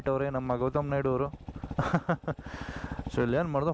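Royal Enfield Himalayan 450's Sherpa 450 single-cylinder engine running at low speed on a dirt track, its even pulses under a man talking. A brief rush of noise comes about two to three seconds in.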